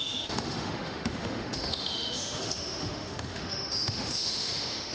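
Basketball game sounds in a gym: a ball bouncing on the hardwood floor and sneakers squeaking, echoing in the large hall.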